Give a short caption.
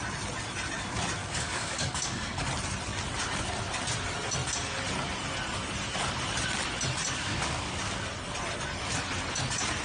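Film-packaging machine on a kitchen towel line running: a steady mechanical hum with frequent irregular clicks and clatters from its moving parts.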